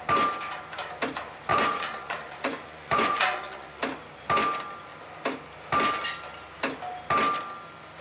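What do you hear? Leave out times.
Junttan PM25 piling rig's hydraulic impact hammer driving a precast concrete pile.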